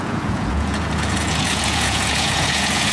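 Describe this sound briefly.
Wire shopping carts rolling across asphalt, their wheels and baskets rattling in a rough noise that grows louder as they come closer, with a steady low hum underneath.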